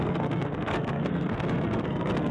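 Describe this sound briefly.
Motorcycle riding at a steady road speed: a constant engine drone under heavy, loud wind rush on the microphone.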